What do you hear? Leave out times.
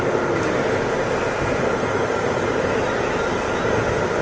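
Steady hum and hiss inside a parked car's cabin with the car running and its ventilation fan blowing.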